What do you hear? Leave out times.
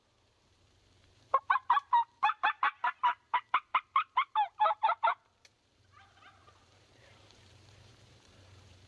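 Turkey yelping.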